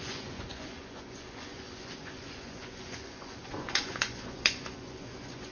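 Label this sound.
room tone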